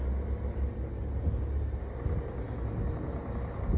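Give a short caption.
Steady low rumble of road and engine noise from a vehicle driving along a highway, with a couple of brief louder knocks.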